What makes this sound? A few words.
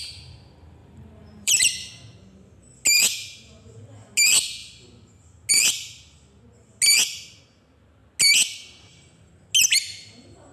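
lovebird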